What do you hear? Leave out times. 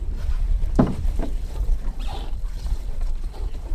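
Steady low rumble of wind and choppy water around a small open boat, with sharp knocks as a lobster pot is hauled by hand over the gunwale and set down on deck.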